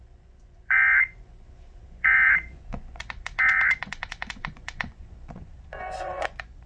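Eton American Red Cross weather alert radio beeping as its buttons are pressed: three short high beeps a second or so apart, a quick run of button clicks, then one lower-pitched beep near the end.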